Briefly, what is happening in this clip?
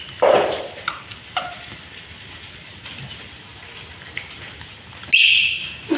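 Young pet macaque screaming: three shrill, high-pitched screams.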